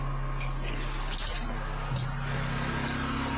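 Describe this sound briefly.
Steady low hum of a running high-pressure drain-jetting machine, with scattered clicks and knocks from the hose and fittings being handled in a small tiled bathroom.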